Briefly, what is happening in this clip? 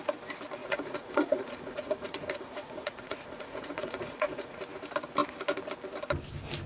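Enriched bread dough being kneaded by hand on a worktop.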